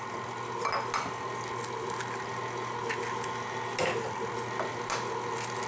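Stand mixer motor running steadily on low, its batter blade mixing sugar, spices and melted butter. Several sharp taps and clicks sound over it as eggs are cracked against a bowl, the loudest about three and a half and four and a half seconds in.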